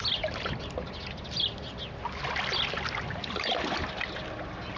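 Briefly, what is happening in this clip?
Small waves lapping and splashing against a harbour pier.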